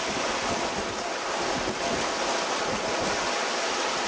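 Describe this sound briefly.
Steady rush of wind and breaking sea water around a sailing yacht moving fast through rough ocean, with wind buffeting the microphone.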